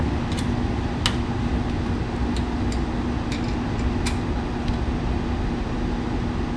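Scattered light clicks of hand tools working the rear diffuser's mounting bolts and nuts, about one a second at irregular spacing, the sharpest about a second in. They sit over a steady background hum with a constant low tone.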